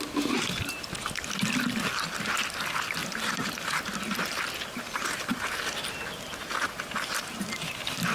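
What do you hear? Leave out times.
Gloved fingers digging and scraping through damp soil and gravel.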